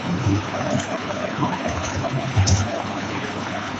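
A few faint computer mouse clicks, scattered, with a double click about two and a half seconds in.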